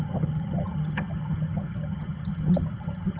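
A low, steady droning rumble with a constant hum, and faint scattered ticks above it.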